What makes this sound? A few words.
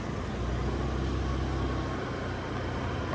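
vehicle horn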